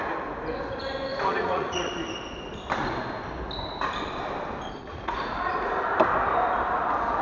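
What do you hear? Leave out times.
Badminton rackets striking shuttlecocks, sharp irregular hits from several courts at once, over background chatter of voices in a large hall.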